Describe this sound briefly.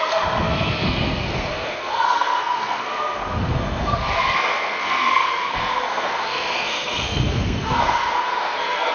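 A basketball being dribbled on a gym's hardwood floor during live play, with voices in the background.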